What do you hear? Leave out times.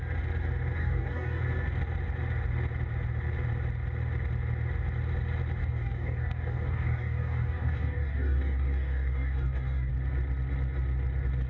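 CF Moto ZForce 800EX side-by-side's V-twin engine running steadily under way on a dirt track, heard from inside the open cab.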